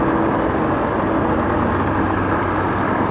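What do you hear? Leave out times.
Vespa ET2's 50cc two-stroke scooter engine idling steadily.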